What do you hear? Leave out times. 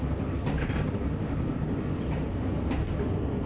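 MÁV Bzmot two-axle diesel railcar running along the line, heard from an open window: a steady drone of engine and wheels on rail, with scattered sharp clicks of the wheels over the track.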